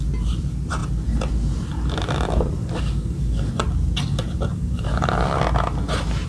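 Hands handling a plastic eyeshadow palette case: a sharp click right at the start, then scattered light clicks and soft scratching, with two longer stretches of rubbing about two and five seconds in.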